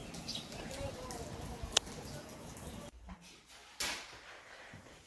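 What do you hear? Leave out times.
Outdoor ambience with a low rumble and scattered footsteps and small clicks.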